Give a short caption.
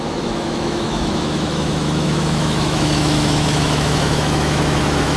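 An engine idling with a steady low drone.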